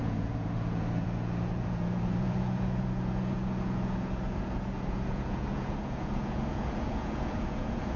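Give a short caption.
A 1949 Chevy 3100 pickup's 244-cubic-inch Stovebolt straight-six, fitted with a race cam, dual carbs and dual exhaust, heard from inside the cab at a steady highway cruise.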